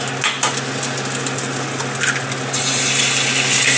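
Sliced sausages sizzling in a frying pan on a gas stove, a steady hiss with a low hum underneath, broken by a few sharp clicks and taps against the pan.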